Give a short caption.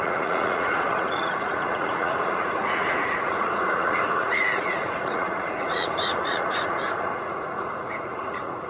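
A flock of gulls calling: short, sharp calls scattered throughout.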